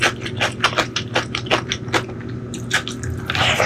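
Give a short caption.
Close-miked wet eating sounds of a person chewing a spicy chicken liver and gizzard curry eaten by hand: runs of sharp lip-smacks and sticky mouth clicks.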